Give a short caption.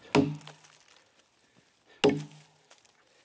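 Axe chopping into a resin-filled pine knot (fat lighter) in a log.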